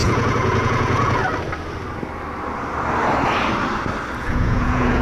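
Harley-Davidson Pan America 1250's V-twin idling at a standstill, with car traffic queued around it.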